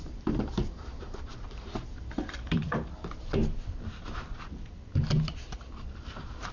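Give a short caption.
A small box being slit open with a utility knife and its lid and cards handled: scattered light clicks, scrapes and taps.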